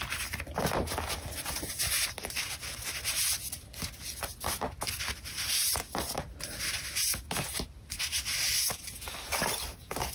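Paper envelopes being handled: soft rustling and irregular light taps and slides as they are shuffled and set down one by one on a paper-covered table.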